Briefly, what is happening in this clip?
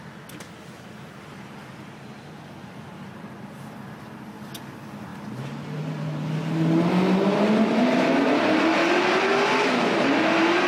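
Vauxhall VXR8's V8 through a Wortec cat-back exhaust in its loud setting, in a tunnel.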